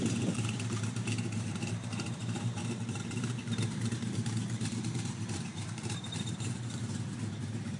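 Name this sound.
car engine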